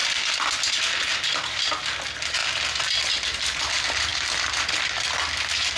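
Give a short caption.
Bully puppies crunching hard dry kibble from a shared bowl, a dense run of small cracks and clicks as they chew.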